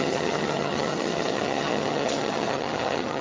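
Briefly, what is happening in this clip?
A 681 series electric limited express train pulling out and accelerating. Its traction motor whine rises slowly and steadily in pitch over the steady rolling noise of the train.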